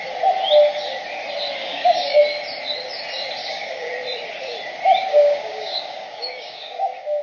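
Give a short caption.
Birdsong: a low two-note call.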